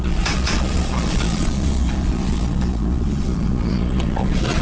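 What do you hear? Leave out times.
Household handling sounds.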